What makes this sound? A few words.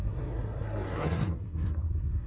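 track loader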